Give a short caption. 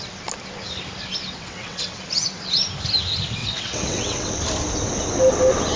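Outdoor ambience of small birds chirping and twittering in quick short notes.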